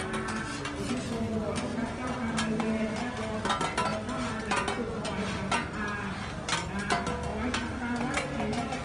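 Egg mixture frying on a large flat griddle, sizzling, while two metal spatulas scrape and clack against the hot surface in quick, irregular strikes.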